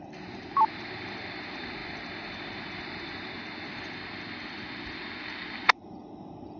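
Steady static hiss from a Baofeng UV-5R handheld's speaker as the repeater's carrier hangs on after the transmission (the repeater's tail), with a short beep about half a second in. A sharp click about five and a half seconds in cuts the hiss off as the squelch closes.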